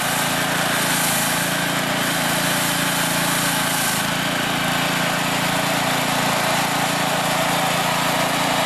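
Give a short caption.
Texas De Luxe walk-behind two-wheel tractor with a rotary sweeper brush: its small engine running steadily while the spinning brush sweeps the paving.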